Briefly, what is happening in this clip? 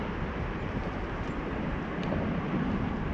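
Wind buffeting an action camera's microphone on a moving bicycle, with rolling road noise and a few sharp knocks and rattles.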